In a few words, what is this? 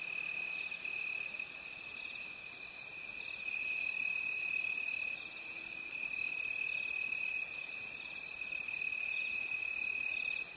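crickets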